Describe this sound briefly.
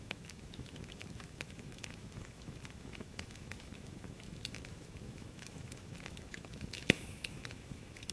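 Wood campfire of split logs burning, crackling with irregular sharp pops, a few much louder than the rest, over a soft, steady low background noise.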